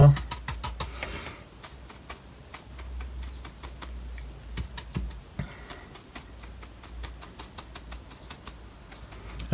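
Light, irregular taps of a watercolour brush dabbed onto a sketchbook page, several a second, stippling in a bush.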